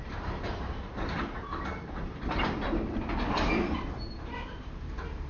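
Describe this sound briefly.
Freight train running on the rails through a station.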